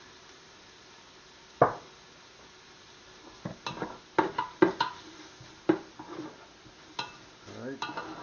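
Wooden spoon knocking and scraping against the sides and bottom of a metal stockpot as diced bacon is stirred: a run of irregular sharp knocks from about three and a half seconds in. One sharp knock comes alone about one and a half seconds in.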